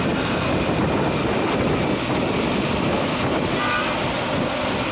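Wind rushing over the microphone of a moving motorcycle, steady, with road noise underneath.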